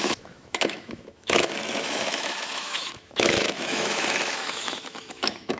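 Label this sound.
impact wrench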